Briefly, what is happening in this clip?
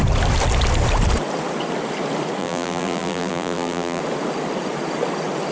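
River current flowing and rippling steadily.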